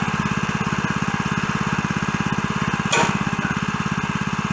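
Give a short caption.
A log splitter's small gasoline engine running steadily.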